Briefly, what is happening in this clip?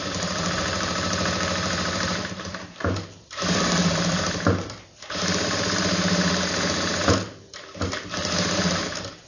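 Jack F4 single-needle lockstitch industrial sewing machine stitching in about six short runs, stopping briefly between them. The stops come as the operator brings the needle down exactly on each mark on the fabric, the practice that shows control of the machine's speed.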